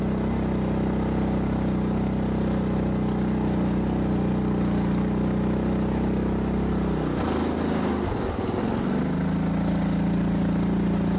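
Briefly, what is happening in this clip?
ATV engine running steadily under way.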